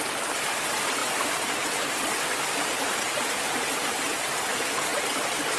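Rocky stream flowing over boulders: a steady, even rush of water.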